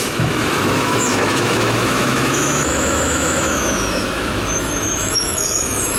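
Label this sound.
garbage truck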